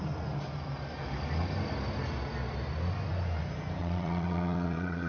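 Heavy armored police truck driving past, its large engine giving a loud, steady low drone that rises slightly in pitch about three and a half seconds in.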